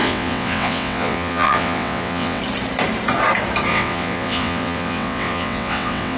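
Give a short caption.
Metal ladle knocking against a cooking pot and stirring through thick chili sauce.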